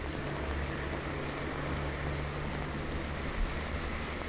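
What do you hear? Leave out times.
Rain pattering on an umbrella overhead: a dense, steady patter of many drops. Underneath, a low steady hum of street traffic.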